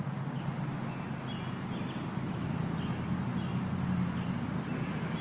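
Outdoor ambience: a steady low hum with small birds chirping faintly many times over it.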